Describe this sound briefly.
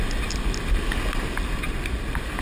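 Sea waves washing against a rocky shoreline, a low steady wash.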